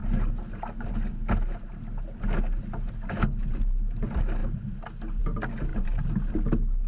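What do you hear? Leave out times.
Wind buffeting the microphone in a steady low rumble, with water slapping and splashing irregularly against the hull of an Optimist dinghy under sail in choppy water.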